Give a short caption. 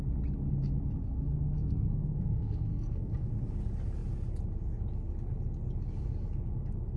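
Steady low rumble inside a parked car's cabin, with a few faint small clicks.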